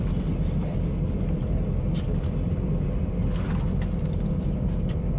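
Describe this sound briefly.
Steady rumble of a passing passenger train, the Spirit of the Outback's carriages rolling by on the adjacent track, heard from inside a stationary train with a few light clicks.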